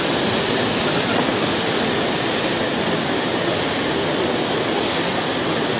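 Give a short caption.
Steam locomotive moving off slowly while shunting, a steady hiss of steam from its open cylinder drain cocks that fades gradually as it draws away.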